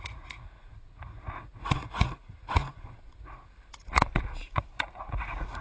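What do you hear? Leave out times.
Bursts of airsoft gunfire, rapid clicking strings, mixed with rustling and knocks from pushing through tall grass and with shouted voices.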